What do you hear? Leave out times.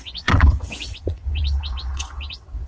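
Sharp metal clicks and a key ring jingling as the ignition lock cylinder of a 1996 Dodge Caravan is worked with its key and a screwdriver.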